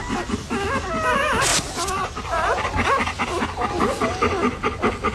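Newborn golden retriever puppies squeaking and whimpering in short, wavering high-pitched cries while they nurse. A single sharp click about a second in.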